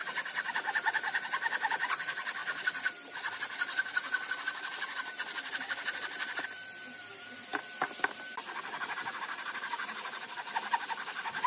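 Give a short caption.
Hand sawing pine boards with a thin-bladed frame saw.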